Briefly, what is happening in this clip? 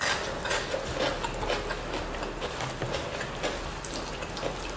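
Close-miked mukbang eating sounds: a scatter of small wet clicks and smacks from chewing fish skin in curry and from fingers mixing and squishing rice and sauce on a wooden board.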